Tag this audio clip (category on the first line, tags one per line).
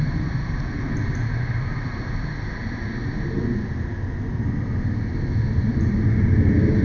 Soundscapes > Nature
modified-soundscape
data-to-sound
sound-installation
nature
alice-holt-forest
field-recording
Dendrophone
raspberry-pi
weather-data
phenological-recording
natural-soundscape
artistic-intervention
soundscape